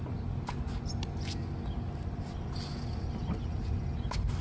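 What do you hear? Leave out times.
A tennis ball being struck with a racket during volley practice: a handful of sharp pops at irregular intervals.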